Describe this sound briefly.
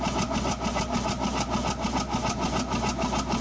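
Robb Engineering 10 x 10 horizontal steam engine of about 1915 running steadily on compressed air, its exhaust beating rapidly and evenly, with a steady low hum underneath.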